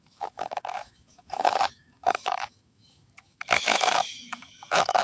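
A handful of short, close-up crunching and scratching sounds, made one after another as an ASMR trigger. The loudest comes about three and a half seconds in and trails off briefly.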